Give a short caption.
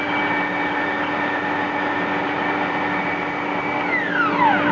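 Mafell Z5EC portable bandsaw's 2250 W electric motor running with its blade in timber.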